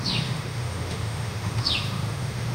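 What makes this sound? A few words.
bird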